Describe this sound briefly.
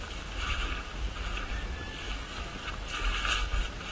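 Wind rumbling on the microphone.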